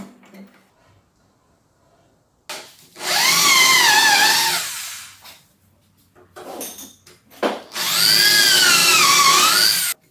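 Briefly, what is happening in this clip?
Handheld electric drill boring into the edge of a wooden board through a doweling jig.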